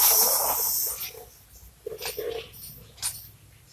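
A sheet of paper rustling as it is slid across a table by hand, for about the first second, then near silence with a few faint ticks.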